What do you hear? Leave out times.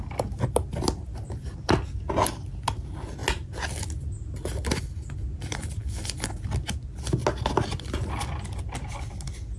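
Pokémon card packs and cards being handled and torn open by hand: irregular rustling, scratching and tearing with sharp clicks.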